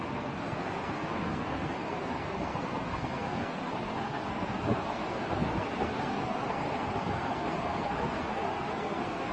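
Fast-flowing stream rushing steadily, a little louder near the end.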